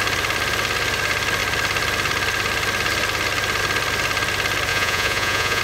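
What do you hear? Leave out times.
Steady low hum and hiss that does not change at all. No car passing or revving can be heard; Standard 8 home movies were normally shot silent, so this is the transfer's background noise, not the race.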